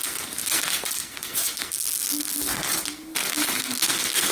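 Plastic candy wrappers and a clear plastic bag crinkling as handfuls of wrapped toffees and chocolates are packed, a continuous string of small rustles and crackles.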